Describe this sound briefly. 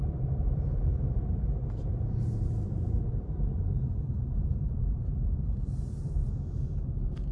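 Steady low rumble of a car's engine and tyres on plowed pavement, heard inside the cabin while driving, with scattered brief hissy ticks.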